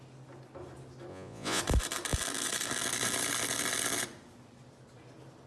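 Wire-feed welder laying a short weld on thin sheet-steel fender panels. About one and a half seconds in, a loud crackling sizzle starts with a few sharp pops, holds for about two and a half seconds, then cuts off sharply.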